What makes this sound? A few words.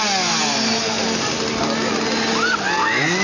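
chainsaw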